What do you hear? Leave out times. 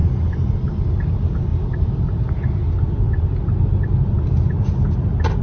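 Steady low road and tyre rumble heard inside the cabin of a Hyundai Palisade SUV as it drives along.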